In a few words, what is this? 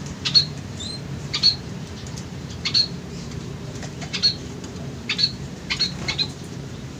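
munia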